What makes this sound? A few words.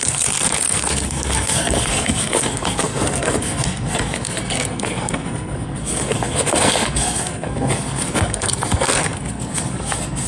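plastic bag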